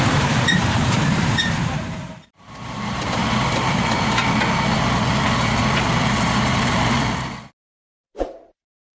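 Roadside engine and traffic noise, then after a cut about two seconds in, the diesel engine of a Yanmar YH850 combine harvester running steadily as it drives on loading ramps onto a truck. The engine sound cuts off abruptly near the end, followed by one short sound.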